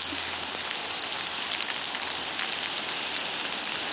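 Steady rain with frequent small ticks of drops hitting nearby surfaces.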